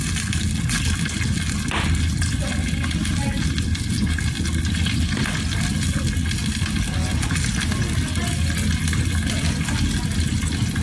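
Wood fire crackling in a fireplace, with scattered small crackles and a sharp pop about one and a half seconds in, and a smaller pop about five seconds in.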